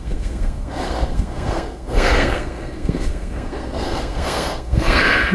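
A woman's breathing during a warm-up exercise, several soft breaths through the nose, the strongest about halfway through.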